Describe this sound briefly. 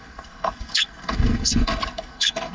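Blue tit scrabbling and pecking on a wooden birdhouse feeding station close to the microphone: five irregular bursts of scraping and knocking, each with sharp taps.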